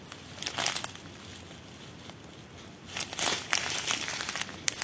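Small plastic zip-lock bags of diamond-painting drills crinkling as they are handled. There is a brief crinkle about half a second in, and steadier crinkling from the middle on.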